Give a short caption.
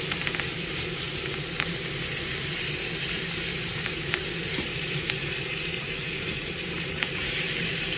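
Sirloin steak sizzling in oil in a hot frying pan, with fine crackling spits.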